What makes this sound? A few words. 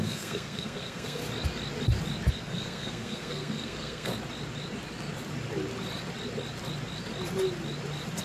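insect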